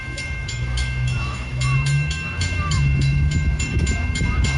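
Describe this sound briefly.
1907 Baldwin steam locomotive No. 3 and its train running with a steady low rumble.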